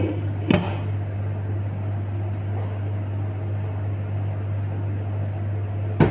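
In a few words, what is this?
pot lid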